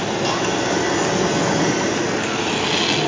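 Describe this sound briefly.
Electric power wheelchair driving across concrete, its drive motors running with a steady low whir under outdoor background noise, with a few sharp clicks.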